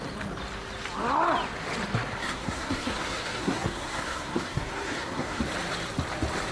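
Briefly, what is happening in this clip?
Distant children shouting and calling while bathing in a river, with water splashing.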